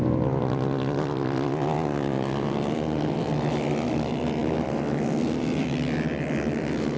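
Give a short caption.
Several racing motorcycle engines running hard as the bikes go past, the engine notes wavering up and down in pitch.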